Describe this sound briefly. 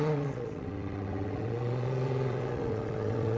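Toyota Cressida drag car's swapped 2JZ straight-six engine revving and running hard, its pitch sweeping up and down again and again.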